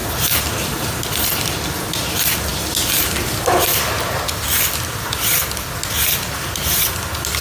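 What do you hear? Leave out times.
Handheld vegetable peeler scraping the skin off a root vegetable in short, irregular strokes, faint throughout, with a few brief squeaks in between.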